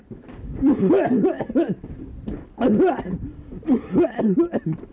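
Men coughing in harsh fits, with some voice mixed in, coming in about four loud bursts.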